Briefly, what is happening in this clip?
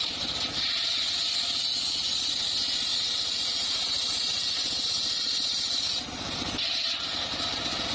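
Homemade engine-driven circular sawmill running steadily, its big blade cutting lengthwise through a trembesi (rain tree) log with a steady high whine over the engine's drone.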